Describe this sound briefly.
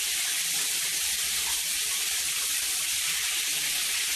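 Shower running in a steady hiss, water falling onto a tiled shower floor.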